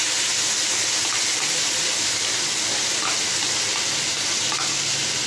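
Onion paste sizzling in hot refined oil in a wide metal kadai: a steady frying hiss with a few faint ticks.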